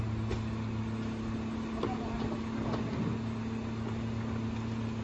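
Rear-loader garbage truck's engine idling with a steady hum, with a few sharp knocks as a wheeled plastic trash cart is handled at the hopper, the loudest about one and a half seconds in.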